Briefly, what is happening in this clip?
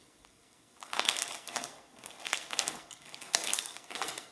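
Hand-squished fluffy slime crackling and popping as air bubbles burst while it is kneaded and stretched, in irregular bursts of wet clicks with short pauses.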